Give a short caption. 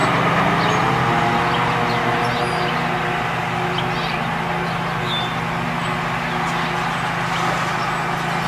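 A motor vehicle engine running steadily.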